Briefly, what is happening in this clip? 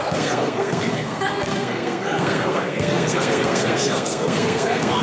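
Basketballs bouncing on a hardwood gym floor, with indistinct chatter from many voices throughout.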